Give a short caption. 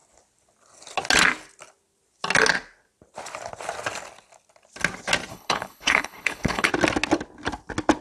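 Pieces of baked honey-cake layer cracking and clattering as they are dropped into a plastic food-processor bowl, with clicks of the bowl and lid.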